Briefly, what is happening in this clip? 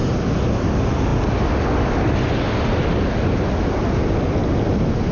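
Surf washing on the shore with steady wind buffeting the microphone.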